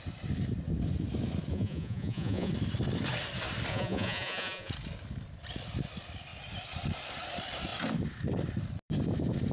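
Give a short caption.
Arrma Typhon 1/8 RC buggy on a 6S battery running hard on a grass track: brushless electric motor, drivetrain and tyres, the sound swelling and fading repeatedly as it accelerates and slows.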